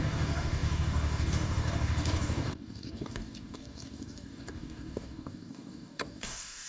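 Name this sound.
motor, pot lid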